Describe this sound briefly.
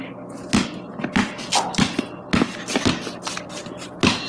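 Basketball bouncing on hard dirt and striking the backboard and rim.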